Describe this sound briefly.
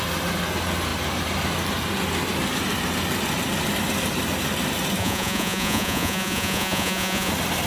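Kubota combine harvester running steadily under a heavy engine drone, its deepest hum the strongest part.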